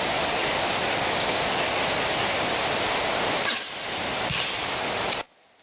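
A compound bow being shot: a sharp snap as the string is released, then a fainter knock of the arrow hitting the target a little under a second later, over a steady rushing of wind. A last small tick comes just before the sound cuts off abruptly.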